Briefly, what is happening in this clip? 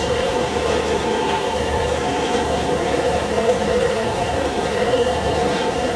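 Steady drone of a purse seiner's engines and deck machinery running, with a strong, even hum and a few light knocks here and there.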